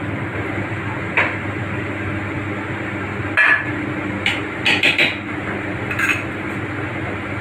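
Stainless-steel mixer-grinder jar and lid clinking and knocking as they are handled and the lid is set back on. The loudest knock comes about three and a half seconds in, and a quick run of three clinks follows about five seconds in, over a faint steady hum.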